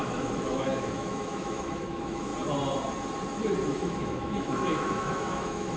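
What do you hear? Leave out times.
Wide-format roll-to-roll UV printer running, its printhead carriage shuttling back and forth along the gantry with a steady mechanical whir and a constant high whine.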